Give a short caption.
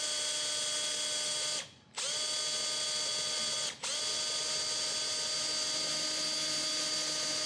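Electric drill running at speed, drilling holes in a car's rear spoiler for nutserts.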